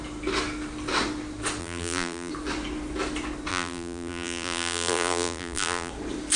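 Close-miked eating sounds: soft wet clicks of chewing and fingers mixing rice, with a longer, louder slurp of soup from a bowl a little before five seconds in. A faint steady hum lies underneath.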